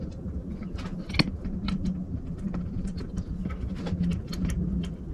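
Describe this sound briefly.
Light clicks and taps of a stamped-metal valve cover and its gasket being handled and fitted against the cylinder head of a Predator 212 engine.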